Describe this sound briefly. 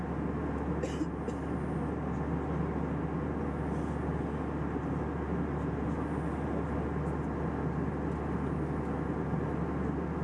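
Steady cabin noise of an Airbus A320 in flight: engine and airflow noise heard from inside the passenger cabin.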